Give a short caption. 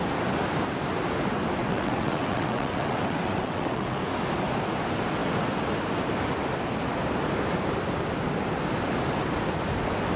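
Fast mountain stream rushing over rocks in a steady, loud wash of whitewater.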